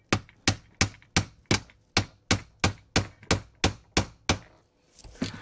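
Small mallet tapping a carriage bolt through an ABS plastic closet flange, about fifteen quick, even taps at roughly three a second, driving the bolt's square head into the plastic; the taps stop about four and a half seconds in.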